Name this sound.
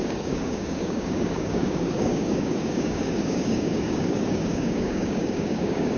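ocean surf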